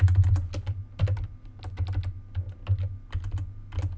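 Computer keyboard typing: a quick, uneven run of key clicks as code is copied and pasted.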